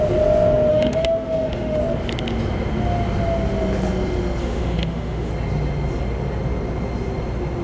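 Keikyu New 1000 series electric train with a Toyo IGBT-VVVF inverter, heard from inside the car as it slows down. The inverter whine falls slowly in pitch over a steady rumble of wheels on rails, with a few sharp clicks in the first half.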